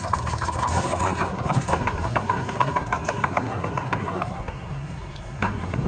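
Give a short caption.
Diesel engine of a small earthmoving machine running.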